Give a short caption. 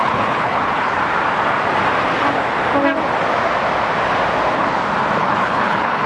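Steady motorway traffic: lorries and cars passing at speed in a continuous rush of road noise.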